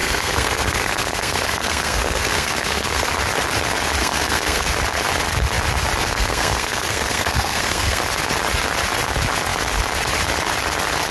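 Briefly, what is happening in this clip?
Steady rain falling, an even hiss of many drops.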